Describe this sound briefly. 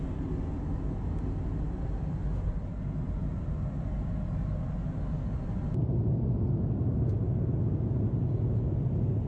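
Airbus A330-300 cabin noise in flight: a steady, loud low rumble.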